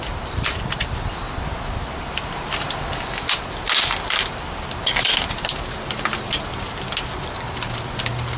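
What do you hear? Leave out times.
Metal brake pads and their clips clicking and clinking as they are handled. The clicks come scattered and irregular.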